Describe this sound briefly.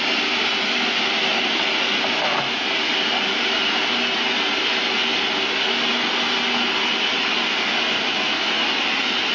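Steady mechanical whirring from a running motor.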